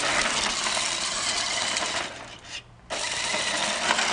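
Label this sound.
RC car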